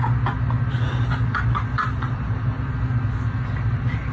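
A steady low hum, with a few short crying breaths and bits of laughter in the first two seconds.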